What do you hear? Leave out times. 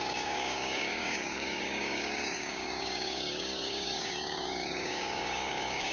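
Backpack brush cutter engine running at cutting speed as the blade swings through dry grass.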